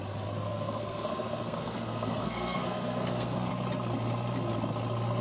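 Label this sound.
backhoe loader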